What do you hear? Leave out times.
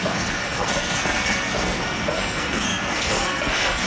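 Pakistan Railways passenger coaches rolling past, a steady rumble of wheels on rails with irregular clicks as the wheels run over the rail joints.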